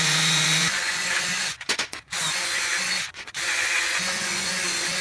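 Corded electric palm sander running: a steady motor hum, then the hiss of its sandpaper pad working along a copper strip. The sound drops out briefly twice.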